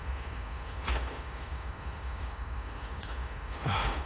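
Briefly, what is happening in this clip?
Insects trilling in a steady, high-pitched chorus from the surrounding grass.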